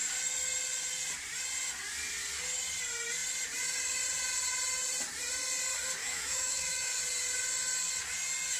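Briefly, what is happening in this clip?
Eachine E015 toy quadcopter's small motors and propellers whining while driving it as a boat across water.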